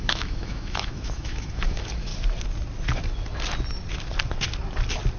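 Footsteps of people walking on a dirt path, in a steady walking rhythm of roughly one to two steps a second.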